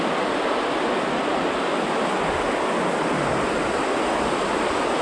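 River rapids rushing steadily over rocks: a constant, even wash of white water.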